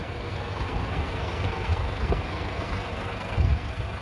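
Steady low rumble of outdoor street background noise, with a couple of soft thumps about two and three and a half seconds in.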